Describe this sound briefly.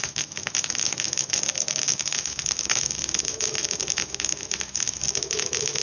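Two small cotton-based fire starters burning, crackling steadily with many small pops over a hiss.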